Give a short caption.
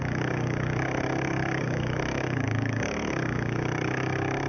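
Honda TRX700XX sport ATV's single-cylinder engine with an FMF aftermarket header, ridden along a gravel trail with the throttle repeatedly opened and eased off, so the engine note keeps rising and falling over a steady rush of noise.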